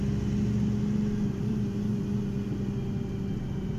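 Car engine running steadily while driving along a road, a low drone with road noise.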